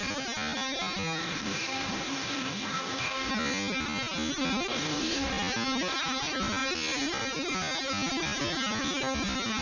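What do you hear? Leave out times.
A steady electrical-sounding hum, with a few faint clicks scattered through it.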